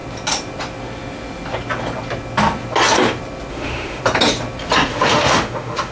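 Short clatters and scrapes of tools and metal parts being handled on a workbench: one about half a second in, a cluster around three seconds in, and several more near the end.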